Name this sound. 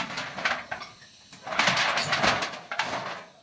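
metal sheet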